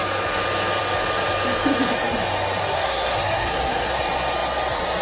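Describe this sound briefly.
Hand-held hair dryer running steadily: a rush of blown air with a thin whine over it.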